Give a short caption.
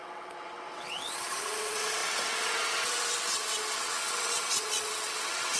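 Metabo grinder with a mounted stone, fixed to a metal lathe, grinding in the jaws of a slowly turning six-jaw chuck.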